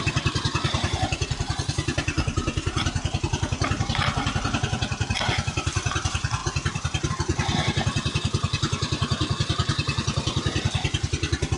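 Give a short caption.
Small fishing boat's engine running steadily with a fast, even chugging.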